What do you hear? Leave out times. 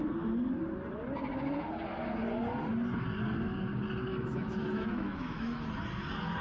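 Drift car engines revving hard, the pitch climbing in quick steps with gear changes.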